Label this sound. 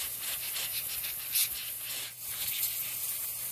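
scrubbing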